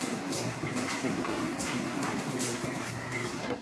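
Wheels of a wheeled plastic cooler rolling across a concrete floor: a steady rumble with a few scattered clicks, stopping near the end.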